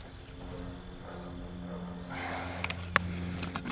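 Steady, high-pitched chirring of insects, with a few small clicks about three seconds in.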